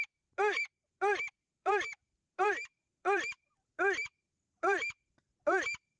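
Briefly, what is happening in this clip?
Female grey francolin calling.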